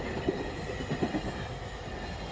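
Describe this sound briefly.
A JR Freight EF210 electric locomotive passes close by.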